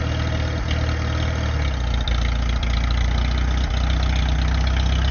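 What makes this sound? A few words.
tractor engine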